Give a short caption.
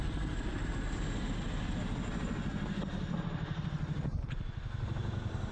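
Low-flying helicopters passing overhead, at least one of them tandem-rotor: a steady, rapid low rotor chop.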